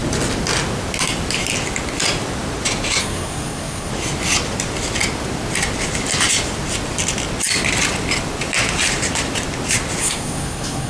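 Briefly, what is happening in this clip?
Stiff coloured drawing paper being folded and creased by hand.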